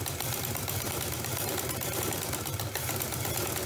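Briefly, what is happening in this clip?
Libas sewing machine running in fast, even stitching bursts, darning back and forth over a cut in fabric.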